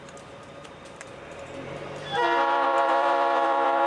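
Approaching diesel locomotive running, its engine note rising, then its air horn sounds one long blast about halfway in: a chord of several steady tones that cuts off near the end.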